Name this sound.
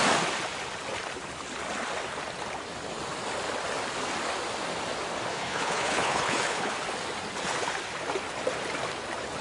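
ocean waves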